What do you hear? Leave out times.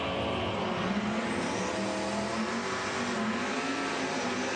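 Drag-racing car engines at full throttle accelerating away down the strip, their pitch climbing through the gears.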